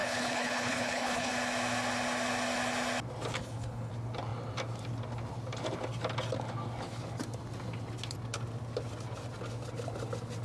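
Bosch electric heat gun blowing steadily with a held whine while shrinking heat-shrink sleeving onto cable cores, then switched off about three seconds in. Small clicks and knocks of cable cores and a screwdriver being worked into the socket's terminals follow, over a low steady hum.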